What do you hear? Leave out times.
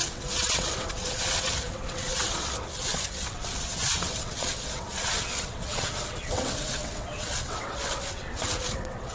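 Dry grass rustling and crackling as it is pressed and shaped by hand into a nest in a plastic crate.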